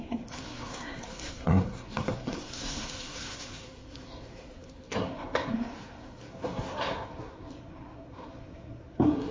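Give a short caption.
Kittens pouncing and scampering after a feather wand toy: scattered thumps, knocks and scuffles on the floor and rug.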